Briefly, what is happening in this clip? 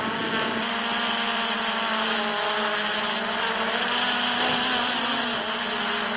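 Hubsan X4 Pro H109S quadcopter's motors and propellers whining steadily, the pitch wavering as the motor speeds shift.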